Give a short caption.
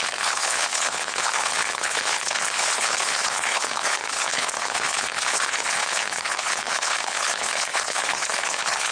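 Steady rain falling, a dense, even hiss of drops that does not let up.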